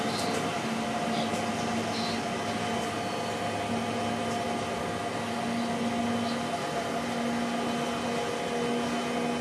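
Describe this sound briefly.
Electric train running at a steady pace, heard from inside the driver's cab: a continuous rumble with a steady hum of several held tones.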